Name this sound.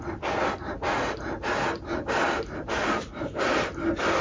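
blowing breath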